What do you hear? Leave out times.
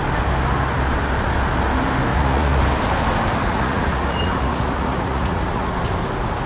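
Steady city road traffic around a bicycle: engines of passing cars and buses humming under continuous tyre and road noise.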